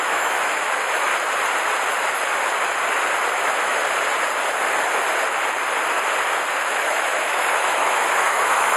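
Steady rush of stream water pouring over a small concrete weir, an even hiss with no breaks.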